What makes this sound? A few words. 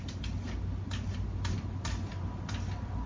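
hairbrush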